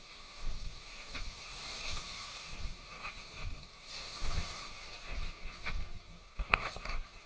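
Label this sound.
sea waves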